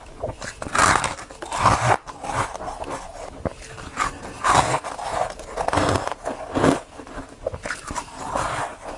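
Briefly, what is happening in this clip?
Close-up crunching bites and chews of soft ice: chunks of powdery, compacted freezer frost.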